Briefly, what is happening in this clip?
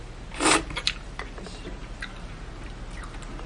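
Close-miked eating sounds.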